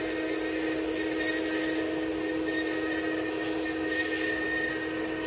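The spindle of an STM1325D-4A 4-axis CNC wood router runs with a steady whine as its bit carves a block of wood, with cutting hiss over it.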